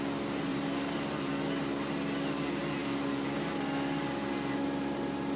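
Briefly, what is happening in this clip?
The diesel engine of an AL20DX compact loader running steadily, heard from its seat. A faint chainsaw cutting at the base of the tree may lie underneath it.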